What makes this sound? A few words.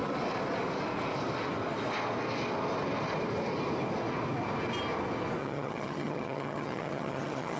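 jet airliner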